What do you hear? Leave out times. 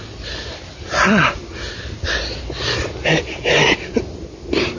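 A man breathing hard and fast from exertion during burpees.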